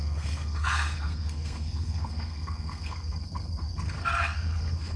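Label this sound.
chicken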